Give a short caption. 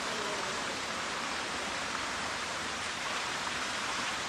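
Large public fountain's water jets splashing in a steady, even rush.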